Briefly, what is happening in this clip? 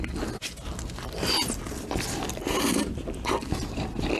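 Close-miked crunching bites and chewing of crispy breaded fried food dipped in sauce, with many sharp, irregular crackles.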